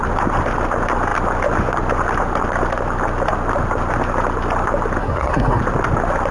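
Hooves of a ridden Arabian horse and the horses around it in snow, heard from the rider's helmet camera as a dense, irregular run of clicks and knocks over a steady low rumble.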